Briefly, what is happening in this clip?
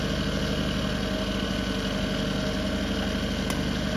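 Two Firman inverter generators running together in parallel.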